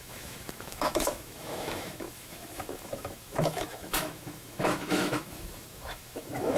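Cotton fabric being handled and rustled at a sewing machine as it is positioned under the presser foot, with a few irregular sharp clicks and taps and a louder rustle near the end.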